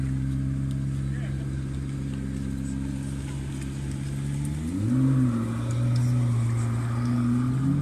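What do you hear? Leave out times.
McLaren P1's twin-turbo V8 idling steadily.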